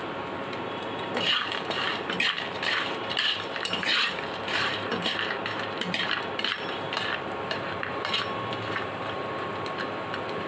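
Metal spatula stirring boris (sun-dried lentil dumplings) frying in oil in a kadai, with quick clinks and scrapes against the pan from about a second in, over a steady sizzle and the faint hum of an induction cooktop.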